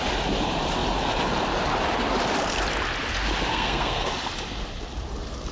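Sea waves washing on a rocky shore, one surge swelling about two seconds in, with wind on the microphone. A couple of brief clicks come near the middle and near the end.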